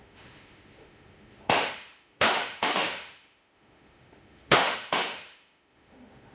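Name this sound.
pistol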